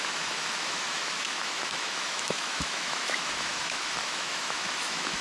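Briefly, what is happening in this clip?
Steady rain falling, an even hiss, with scattered sharp ticks now and then.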